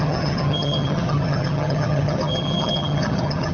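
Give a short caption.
T-bucket hot rod's exposed engine running at low speed as the car rolls slowly past close by, a loud, steady low rumble.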